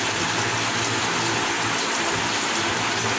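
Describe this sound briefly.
Water pouring and splashing over raw rice in a steel pot as the rice is rinsed by hand, heard as a steady hiss.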